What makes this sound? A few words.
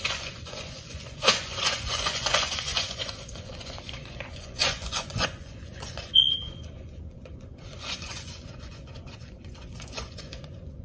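packaging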